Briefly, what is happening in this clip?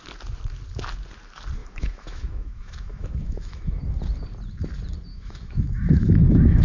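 Footsteps of a person walking at a steady pace over a dirt and gravel path, each step a short crunch.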